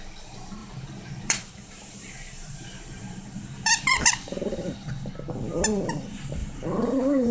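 Miniature pinscher growling in two short bouts, about four and a half seconds in and near the end, while tugging over a plush toy bone. A few sharp clicks come before the growls, around a second and a half and three and a half seconds in.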